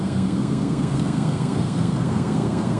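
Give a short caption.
Dense road traffic, mostly scooter and motorcycle engines mixed with minibuses, running and moving off together in a steady drone.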